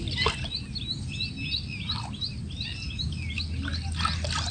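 Small birds chirping and twittering in many short, quick calls over a faint low background hum, with a single sharp click just after the start.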